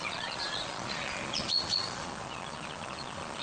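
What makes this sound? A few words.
bird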